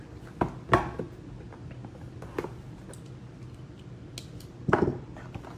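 Light taps and knocks of a cardboard trading-card box being handled on a table and its lid pulled open. Two louder knocks come about a second in and near the end.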